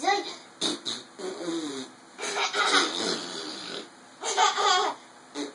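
Laughter and playful, wordless vocal sounds in several short bursts, from an older girl playing with a baby.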